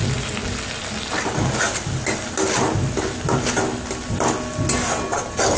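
A flat metal spatula stirring and scraping thick spice paste frying in a metal kadai, over a steady sizzle. From about a second in, irregular scrapes and knocks of the spatula against the pan come one or two a second.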